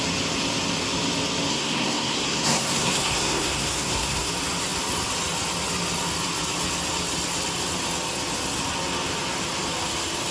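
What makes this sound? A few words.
band sawmill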